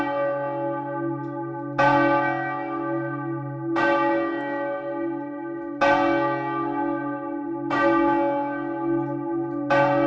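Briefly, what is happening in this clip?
Large bronze church bells in a stone bell tower, swung by hand with ropes.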